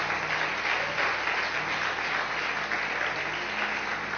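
Congregation applauding, the clapping thinning and fading toward the end.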